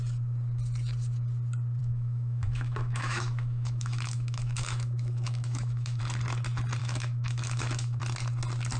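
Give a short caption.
A foil trading-card booster pack torn open and its cards handled.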